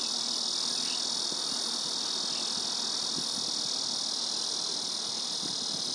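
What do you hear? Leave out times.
Steady high-pitched buzzing drone of an insect chorus, unchanging throughout, with faint low knocks and rumble now and then beneath it.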